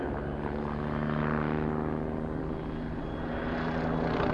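MBB Bo 105 twin-turbine helicopter flying aerobatics overhead: a steady rotor beat and turbine hum with several pitched tones, some sliding in pitch partway through as it moves, getting louder near the end.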